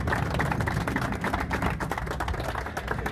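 A small group applauding, with quick, irregular handclaps.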